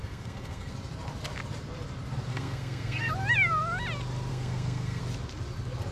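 Tiny kitten meowing once, a wavering high-pitched call of about a second near the middle, while it eats, over a steady low rumble.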